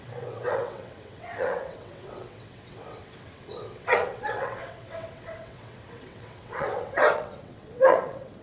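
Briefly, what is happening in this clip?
Dogs barking in a shelter kennel block: about eight short barks in loose groups.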